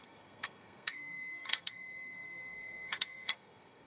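A winch solenoid on a Warn M8000 solenoid pack clicks closed and open several times as its trigger circuit is grounded. A multimeter's continuity beep, a steady high tone, sounds while the contacts are closed, once for about two seconds. The click together with the beep shows that the solenoid is working and switching power across its posts.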